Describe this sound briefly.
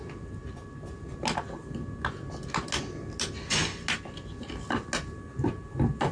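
Light clicks and taps of small plastic and metal miniature kitchen pieces being handled: a tiny steel pot set on a toy stove, and a toy fridge door opened and clicked shut.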